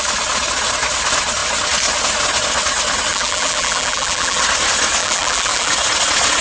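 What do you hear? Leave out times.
Heavy trucks' engines running steadily with a low hum, under a constant loud hiss.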